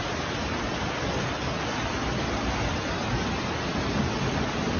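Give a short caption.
Heavy rain falling: a steady, even hiss with no breaks.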